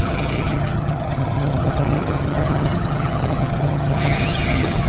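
Boat's outboard motor running with a steady low rumble.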